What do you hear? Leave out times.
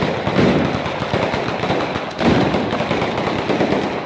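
A daytime firecracker battery (batteria) going off in a rapid, unbroken crackle of bangs.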